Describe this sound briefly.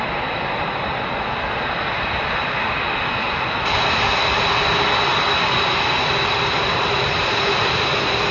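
Jet fighter engines running: a steady rush with a high turbine whine.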